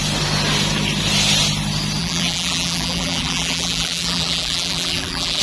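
Insects buzzing in a high hiss that swells and fades about once a second, over a faint low steady hum that dies away about halfway through.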